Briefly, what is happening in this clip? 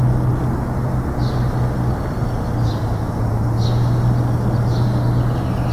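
Outdoor ambience.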